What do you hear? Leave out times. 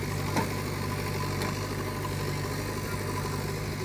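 JCB backhoe loader's diesel engine running steadily while the backhoe digs and loads soil.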